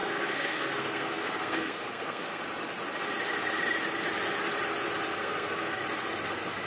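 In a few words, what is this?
metal lathe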